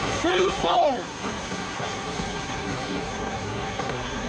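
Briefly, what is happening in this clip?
Whitewater rapids rushing around an inflatable raft, with wind on the microphone.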